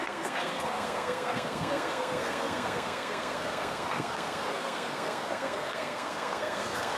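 Fast white water rushing steadily through a concrete channel, with people's voices and shouts over it.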